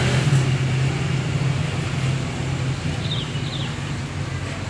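A steady low hum from a running engine or motor, easing off slightly. Two faint, short high chirps about three seconds in.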